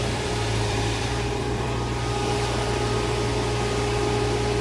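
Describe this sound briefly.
Electric inflation blower running steadily, a constant whirring hum with a steady whine, as it blows up an inflatable photo booth dome.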